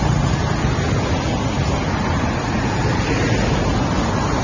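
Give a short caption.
Outdoor road traffic: a steady rush of cars passing, with low engine hum swelling and fading several times, mixed with wind noise on the microphone.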